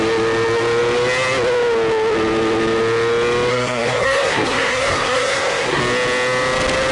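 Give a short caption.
Red Bull Formula One car's Renault V8 engine, heard loud from the car, running at moderate revs. The pitch rises and falls with several sudden drops as it shifts up.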